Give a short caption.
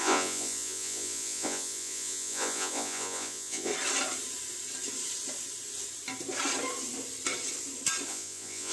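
A metal spoon stirring and scraping biryani masala frying in an aluminium pressure cooker, with a steady sizzle under repeated scrapes against the pot.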